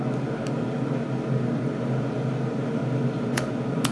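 Steady low room hum, with two sharp small plastic clicks near the end as a toy car launcher is handled.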